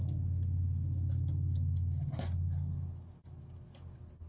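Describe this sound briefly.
Plastic deco mesh rustling and crinkling in small ticks as it is folded by hand.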